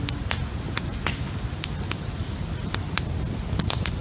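Wood campfire crackling: a few sharp pops at irregular intervals, two in quick succession about three and a half seconds in, over a faint low background.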